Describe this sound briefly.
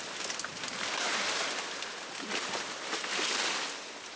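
Tree branches and leaves rustling and twigs cracking as someone climbs and shakes through the foliage.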